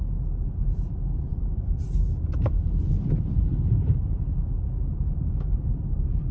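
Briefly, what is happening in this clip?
Car driving slowly on wet pavement, heard from inside the cabin: a steady low rumble of engine and tyres, with a few faint clicks.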